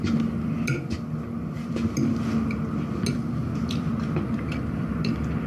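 Metal fork clinking and scraping on a plate as someone eats, a light clink every half second to a second.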